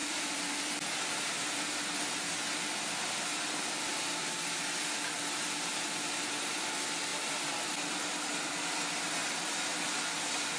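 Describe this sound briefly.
Polyethylene wax production line machinery running: a loud, steady mechanical hiss and hum with a few constant tones through it.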